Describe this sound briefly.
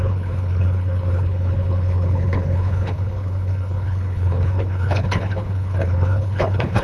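JCB backhoe loader's diesel engine running steadily while the backhoe arm works among granite boulders, with scattered clanks and knocks of the bucket against rock.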